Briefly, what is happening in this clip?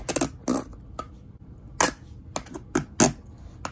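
Rapid hard plastic clacks as a white wall-charger plug is banged again and again onto a Samsung slide phone.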